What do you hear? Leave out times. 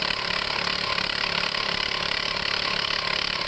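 Two-man gas-powered earth auger running steadily at high speed, its engine holding one pitch as the bit turns in frozen ground and cuts little.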